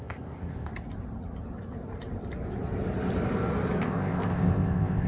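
A motor vehicle approaching: its low rumble grows steadily louder from about halfway in. Faint clicks of a cat eating wet food from a bowl sit underneath.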